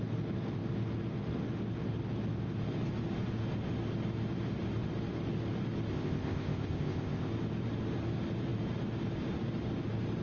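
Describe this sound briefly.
Steady cabin drone inside an Embraer E170 airliner in flight: its two GE CF34-8E turbofan engines and airflow over the fuselage make an even rushing noise with a low, unchanging hum.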